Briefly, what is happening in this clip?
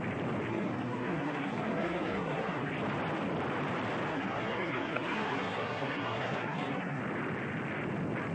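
Loud, steady wind rushing over a phone's microphone while riding on a moving motorcycle.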